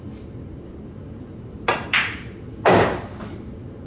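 A pool shot: the cue tip clicks against the cue ball, a bright clack follows a fraction of a second later as the cue ball strikes the object ball, and then comes the loudest sound, a duller knock with a short rattle as the object ball drops into the side pocket. The cue ball was stunned.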